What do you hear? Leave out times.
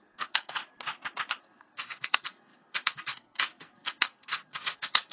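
Kitchen knife chopping onions on a bamboo cutting board.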